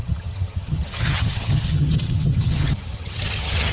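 Wind buffeting the microphone in a low, uneven rumble, with gusts of rustling hiss. The rumble cuts off suddenly about three seconds in, leaving only a hissing rustle.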